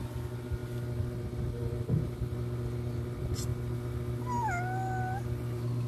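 A stray domestic cat meowing twice near the end: a drawn-out meow that falls in pitch and then holds, followed by a shorter falling one. A steady low hum runs underneath.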